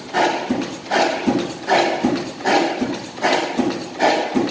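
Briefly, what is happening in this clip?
1929 Robey horizontal oil engine running steadily, with an even, repeating knocking beat.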